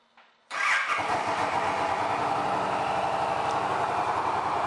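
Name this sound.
motorcycle engine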